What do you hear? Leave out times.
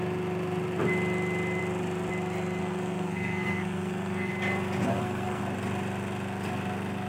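Automatic USB-cable soldering machines running: a steady machine hum with scattered clicks and knocks.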